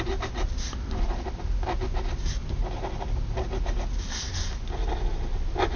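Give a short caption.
Fineliner pen nib scratching on sketchbook paper in a series of short, faint strokes, drawing small flies.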